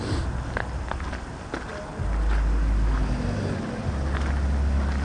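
Wind buffeting the microphone in low rumbling gusts that start and stop abruptly, over outdoor street background, with a few light footsteps in the first half.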